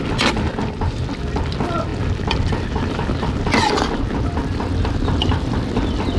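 Metal spatula scraping and clinking against a large metal wok while a saucy stir-fry is stirred and scooped out, with two sharp clanks, about half a second in and near four seconds, and a few lighter taps. A low sizzle from the wok runs underneath.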